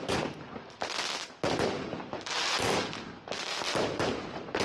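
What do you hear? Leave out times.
Firework cake (repeater battery) going off.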